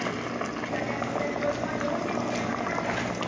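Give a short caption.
A pot of sausage and vegetables in a watery tomato sauce boiling, with a steady run of many small bubbles popping.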